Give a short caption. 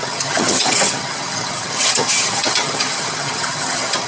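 Headliner panel being shifted and pushed up against the roof of a Chevy Suburban's cab: scattered knocks, taps and rustles, a few sharper ones in small clusters, over a steady low hum.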